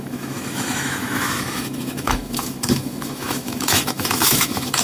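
A small metal blade slitting reinforced packing tape and the cardboard of a taped mailing envelope. It starts as a faint scratchy scraping, then turns into several sharp scratches and clicks from about two seconds in, loudest near the four-second mark.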